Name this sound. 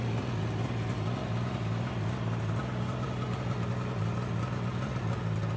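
motorcycle engine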